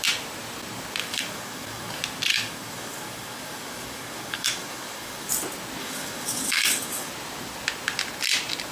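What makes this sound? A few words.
candy balls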